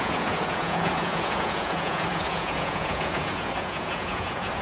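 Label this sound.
toy train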